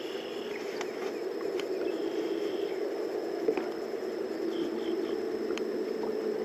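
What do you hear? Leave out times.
Steady outdoor ambience on a small boat on a river: a constant low rush of water and air, scattered light ticks, and three short high-pitched chirps.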